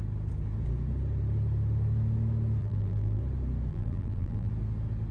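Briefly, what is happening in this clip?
Straight-piped, catless exhaust of a 2015 Ford Taurus Limited on the move, heard from the car.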